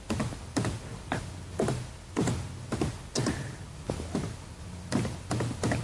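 Slow, faint typing on a computer keyboard: single key clicks about two a second.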